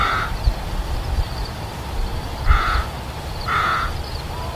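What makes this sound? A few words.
crow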